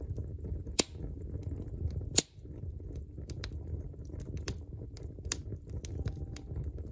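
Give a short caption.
Wood fire crackling in a stove firebox with its doors open: scattered sharp pops and snaps over a low steady rumble.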